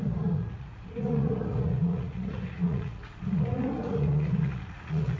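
Asian lion roaring: a run of short, low calls, about one a second.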